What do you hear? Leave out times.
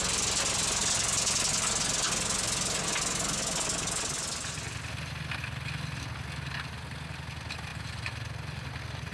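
Tractor's diesel engine running steadily under load, driving a Shelbourne Reynolds Powerspread Pro manure spreader while it spreads manure.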